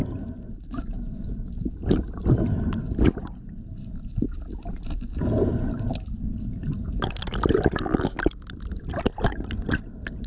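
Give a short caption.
Water splashing and gurgling around a camera at the water's surface as a freediver swims.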